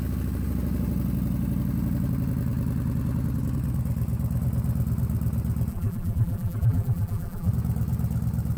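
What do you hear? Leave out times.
Yamaha Bolt's air-cooled V-twin running through an XB08 Extremeblaster polished stainless slip-on shorty glass-pack exhaust.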